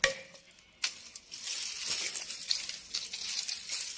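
Dry twigs and thin branches being snapped by hand for firewood. There is a sharp snap about a quarter second in and another near one second, then a dense run of crackling snaps and broken pieces falling.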